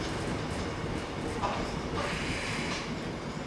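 Seoul Metro Line 1 subway car running, heard from inside the cabin: a steady low rumble of wheels on track with light clicks, and a brief hiss about two seconds in.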